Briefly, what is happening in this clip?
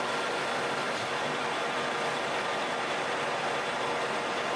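Colchester Master 2500 lathe running with a steady gear whine as a carbide insert turns down a 4140 steel shaft.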